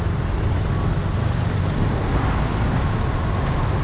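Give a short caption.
Steady road traffic noise, a continuous roar of passing vehicles with no single event standing out.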